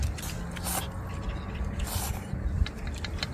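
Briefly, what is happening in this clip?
People eating ramen noodles: scattered light clicks of chopsticks on plastic bowls.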